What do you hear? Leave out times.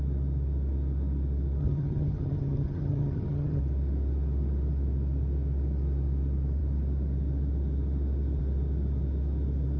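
Turboprop airliner's engines and propellers droning steadily, heard from inside the passenger cabin during the climb: a loud, even low hum with a steady tone above it.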